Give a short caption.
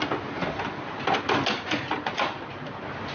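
Scattered knocks and clicks from hands handling parts of a Ricoh MP 201 copier's opened scanner unit.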